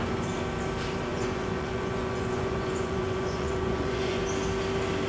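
Amada HFA-400W automatic horizontal band saw running, its blade going as the head feeds down through the clamped workpiece. A steady machine hum with a constant mid-pitched tone.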